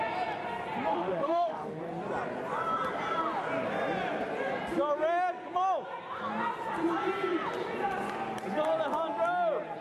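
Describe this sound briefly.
Boxing crowd shouting and talking over one another, many voices at once and none standing out.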